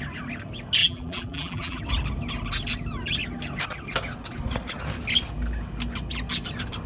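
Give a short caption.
A flock of budgerigars chattering: a continuous stream of many short, overlapping chirps and calls.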